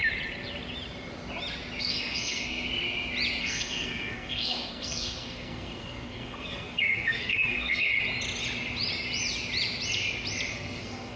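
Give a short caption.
A songbird singing.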